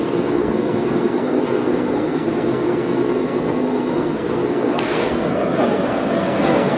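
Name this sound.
engine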